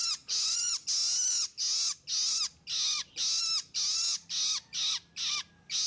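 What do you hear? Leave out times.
Juvenile long-tailed shrike (cendet) giving its begging call (loloan).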